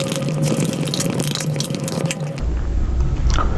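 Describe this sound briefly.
Close-miked noodle eating: Maggi and chowmein being slurped off a fork and chewed, a run of wet, irregular mouth clicks and smacks.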